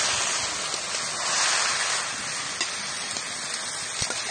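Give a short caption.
Small chuna fish frying in hot oil in an iron wok.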